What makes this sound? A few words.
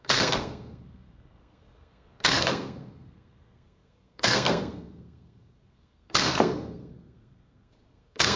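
airsoft rifle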